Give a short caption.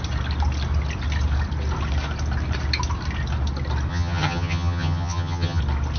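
Irregular dripping of liquid, with small clicks scattered through it, over a steady low hum.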